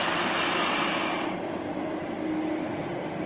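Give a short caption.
Pendolino Sm3 electric trains moving through the station with steady rolling noise.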